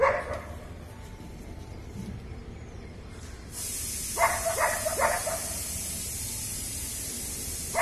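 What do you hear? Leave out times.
Young puppy giving short, high-pitched yapping barks in clusters.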